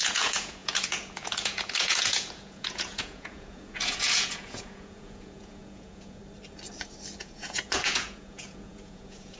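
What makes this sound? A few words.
plastic bag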